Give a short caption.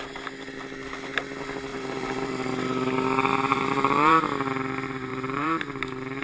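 Snowmobile engine towing a tube rider across snow-covered ice.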